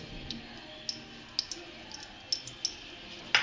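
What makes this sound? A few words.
frying fat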